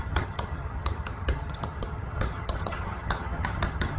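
Chalk writing on a chalkboard: a string of irregular sharp taps and short scrapes as the chalk strokes out words and an arrow, over a low steady hum.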